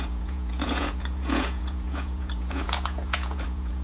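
A person chewing barbecue-flavoured Japanese Cheetos with the mouth closed: a run of soft munches, the snack being softer than American Cheetos. Two sharp clicks come about three seconds in, over a steady low hum.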